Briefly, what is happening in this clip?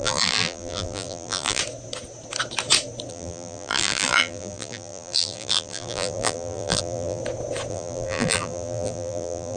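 Small scissors snipping pieces off stick lipsticks, among scattered clicks of plastic lipstick tubes and caps being handled.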